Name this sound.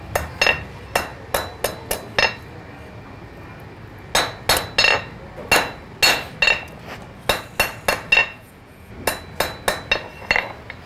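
hammer and anvil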